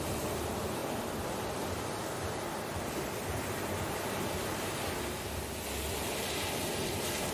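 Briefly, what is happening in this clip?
Ocean surf breaking and washing up a sandy beach: a continuous rushing that swells and eases as the waves come in and draw back.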